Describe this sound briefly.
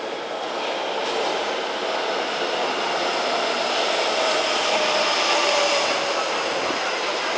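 Electric metro or commuter train moving along the platform, several whining tones from its traction equipment falling slowly in pitch over the noise of the wheels, as a train does when slowing to a stop.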